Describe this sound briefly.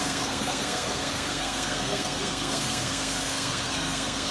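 Automatic stainless-steel hinge polishing machine running.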